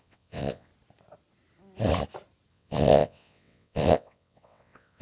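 Dog reverse sneezing: six short, forceful pulls of air in through the nose, about one a second.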